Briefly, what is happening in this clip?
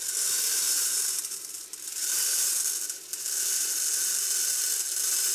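Granular dishwasher salt poured from a container through a plastic funnel into a dishwasher's salt reservoir: a steady hiss of running grains that eases briefly a few times as the pour is adjusted.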